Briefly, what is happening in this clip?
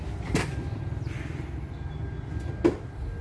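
Kia Rio's door being opened and handled: three sharp clunks.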